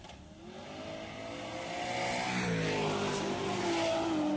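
Ford Barra inline-six drag car launching and accelerating hard down the strip, with a second car racing in the other lane. The loud engine note climbs in pitch, then drops as the cars pass close by, about two and a half seconds in.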